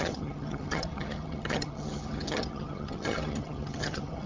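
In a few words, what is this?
fishing reel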